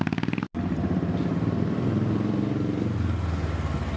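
Cruiser motorcycle engine running at low speed with a fast pulsing exhaust beat, its pitch rising and falling a little as the rider moves off slowly. The sound cuts out for an instant under a second in.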